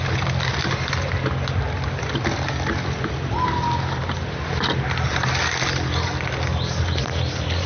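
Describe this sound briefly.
Dry nipa palm fronds and husks rustling, with scattered sharp snaps and clicks, as a nipa fruit cluster is handled on its stalk.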